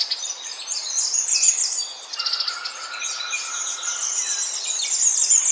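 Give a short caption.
Wild birds chirping and calling on and off.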